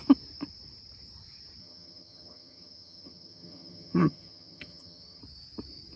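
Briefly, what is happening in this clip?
Insects in the forest giving a steady high-pitched drone.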